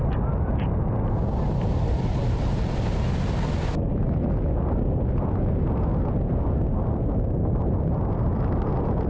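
Roar of Victoria Falls at peak flow: a loud, steady, deep rush of massive falling water, with a stretch of brighter hiss from about one and a half to three and a half seconds in.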